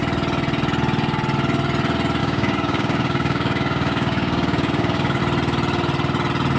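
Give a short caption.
Small boat engine running steadily at a constant speed.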